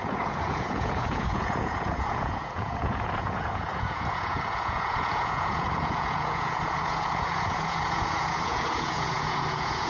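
Dump truck's diesel engine running as the hydraulic hoist tips the bed, with loose soil pouring out past the open tailgate. Wind rumbles on the microphone, and a steady low hum joins about halfway through.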